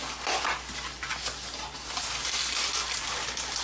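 Kitchen handling sounds while flour is measured out for a roux: a sharp knock about half a second in, a smaller one just after, then quieter small handling noises.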